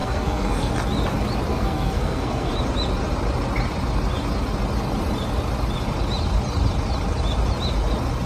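Scattered short bird chirps over a steady low rumble.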